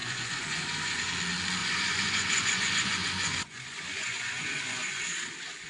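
Handheld rotary tool spinning a polishing wheel against polishing compound and a brass wire earring: a steady hissing whir. It drops abruptly to a quieter whir about three and a half seconds in.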